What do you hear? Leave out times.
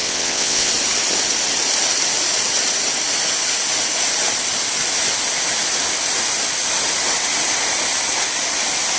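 Waterfall.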